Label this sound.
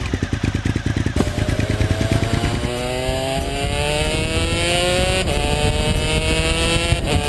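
motorcycle engine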